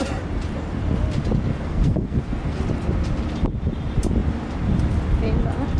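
Wind buffeting the microphone in a loud, uneven low rumble, with faint voices and a few sharp clicks.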